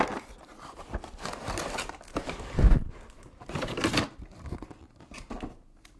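Cardboard boxes and plastic packaging being handled: irregular crinkling and rustling as a shrink-wrapped plastic tray of miniatures is drawn out of a cardboard box, with a dull thump about two and a half seconds in.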